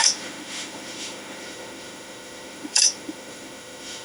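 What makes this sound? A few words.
computer keyboard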